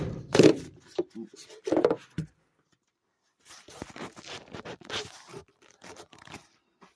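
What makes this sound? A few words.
knocks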